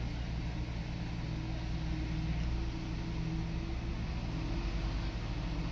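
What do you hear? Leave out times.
Diesel engine of a small Komatsu D21P bulldozer running steadily at a constant speed.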